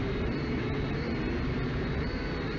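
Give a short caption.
Syma X5C quadcopter's four small brushed motors and propellers whirring close to the onboard camera's microphone. Several overlapping whining pitches drift up and down together as the motor speeds are adjusted in flight.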